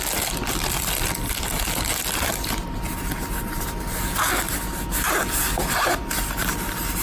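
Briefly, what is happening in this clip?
Thin plastic bag crinkling and rustling as a small zippered earbud carrying case is pulled out of it.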